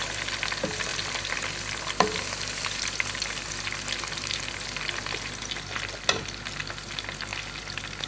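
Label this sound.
frying oil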